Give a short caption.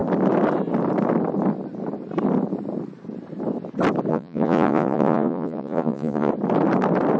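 Wind buffeting the microphone in gusts.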